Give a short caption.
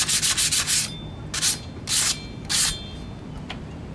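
Dremel rotary tool sanding rust off the metal of an old shovel. Its motor hums steadily while the abrasive scours in long stretches broken by short lifts.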